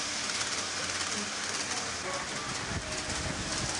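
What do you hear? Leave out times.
HO-scale model trains, a Roco ÖBB Railjet and a Liliput WESTbahn KISS, running on the layout: a steady rolling hiss of metal wheels on rail. A few dull thumps break in.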